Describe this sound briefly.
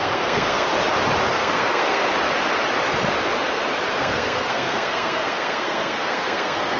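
Ocean surf breaking and washing up a beach.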